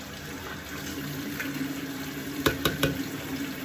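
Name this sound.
faucet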